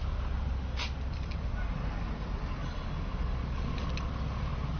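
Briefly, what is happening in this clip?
Ashok Leyland BS2 lorry's diesel engine running at low speed as the lorry reverses slowly, the rumble rising in a couple of spells of throttle.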